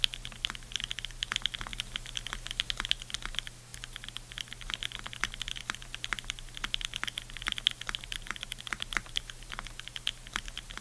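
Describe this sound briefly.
Fast, continuous typing on a Keycult No. 2/65 custom 65% mechanical keyboard fitted with lubed and filmed H1 switches, lubed Durock stabilizers and GMK keycaps: an unbroken stream of keystroke clacks.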